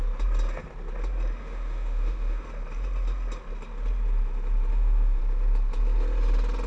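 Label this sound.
dirt bike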